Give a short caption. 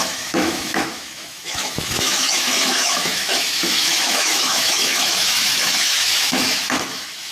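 Spatula scraping and stirring instant noodles in a hot pan while they sizzle in oil.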